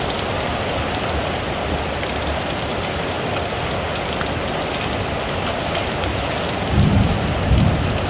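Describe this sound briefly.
Heavy rain splashing steadily into shallow standing water on paving, with streams running off a plastic dustpan.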